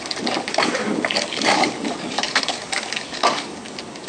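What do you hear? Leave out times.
Small plastic tricycle rattling and clicking as its hard plastic wheels roll over block paving, in uneven clusters of sharp clicks that come and go as it moves.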